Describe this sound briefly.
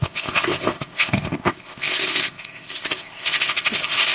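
A hand mixing an oily spice paste in a steel bowl.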